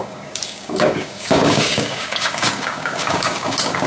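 Wire whisk stirring thick soap batter in a plastic jug, with small clinks and scrapes. A sharp knock comes about one and a half seconds in, the loudest sound, with a smaller one just before it.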